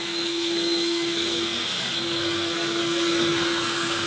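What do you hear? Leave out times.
Sirena System water-filtration vacuum cleaner running steadily: a constant motor whine over rushing air.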